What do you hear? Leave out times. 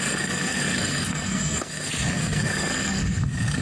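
Strong wind buffeting the microphone, a loud low rumble that swells in gusts, with a steady high-pitched whine running underneath.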